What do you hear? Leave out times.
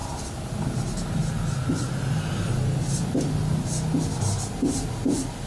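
Marker pen writing on a whiteboard: a string of short, irregular strokes and taps.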